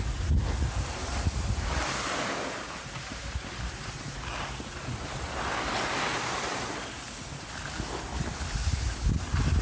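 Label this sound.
skis on snow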